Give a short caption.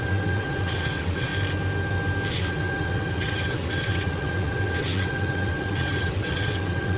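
Laser engraving machine raster-engraving a beech-wood name plate.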